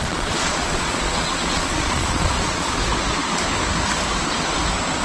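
Steady outdoor ambience: an even hiss over a low rumble, with a thin steady high tone and a few faint ticks.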